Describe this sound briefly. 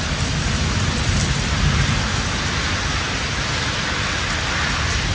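Steady rain falling during a thunderstorm, with a low rumble underneath.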